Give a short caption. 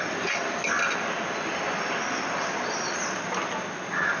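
Hands kneading and pressing coconut roti dough in a clay bowl: soft, irregular squishes with a few light clicks, over a steady high-pitched insect drone.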